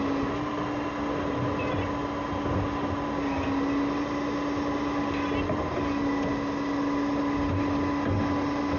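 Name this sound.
machine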